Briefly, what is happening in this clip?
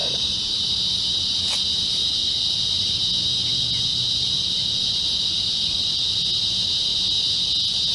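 A steady, high-pitched insect drone, unbroken throughout, over a low steady rumble.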